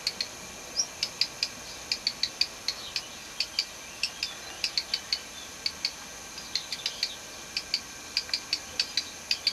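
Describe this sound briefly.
Black redstart calling: dry ticking notes in quick clusters of two to five, with an occasional thin, short high note, repeated over and over without a break.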